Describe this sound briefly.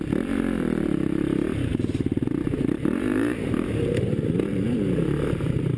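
Enduro dirt bike engines running close by, idling and revving in uneven rises and falls, with some rattling clatter.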